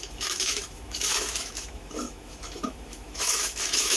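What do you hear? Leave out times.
Milk tea with tapioca pearls being drawn up through a straw in a series of short, hissy slurps.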